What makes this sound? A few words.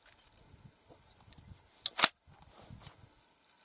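shotgun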